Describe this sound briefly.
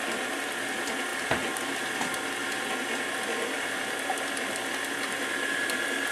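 KitchenAid tilt-head stand mixer running, its beater churning pie batter in a stainless steel bowl. It starts at a slow speed with a steady whine.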